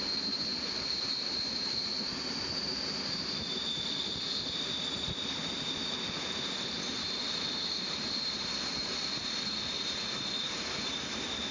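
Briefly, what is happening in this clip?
Flåm Railway passenger train running along the mountain line, heard from one of its coaches: a steady rumble of wheels on rail.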